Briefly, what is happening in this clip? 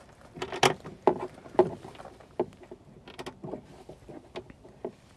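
A bolt being screwed into a steel door bracket on a van's cab door with a small L-shaped key from a bike tool kit: irregular metallic clicks and taps as the key turns and knocks against the bolt and bracket, some ringing briefly.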